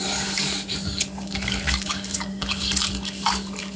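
Mini pot-bellied pig eating soft feed from a stainless steel bowl: wet, irregular chewing and smacking with small clicks.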